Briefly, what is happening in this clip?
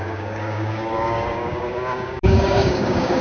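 MotoGP racing motorcycles passing one after another at speed, their engine pitch sweeping up and down with each pass.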